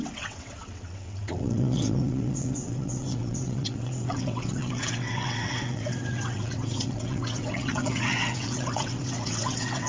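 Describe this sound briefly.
Noodle soup being eaten with a spoon: slurping and sipping with light clicks of the spoon against the bowl.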